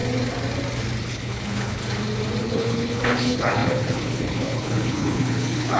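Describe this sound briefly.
A motor vehicle's engine running, its pitch rising slowly, over a steady low hum.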